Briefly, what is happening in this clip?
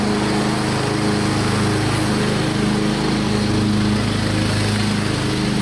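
Craftsman DYT4000 riding lawn tractor's Briggs & Stratton Intek engine running steadily as the tractor drives past and away across the lawn.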